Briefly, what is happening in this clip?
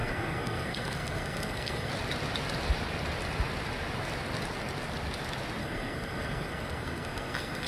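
Snowstorm sound: a faint, steady hiss of wind and falling precipitation, with scattered light ticks.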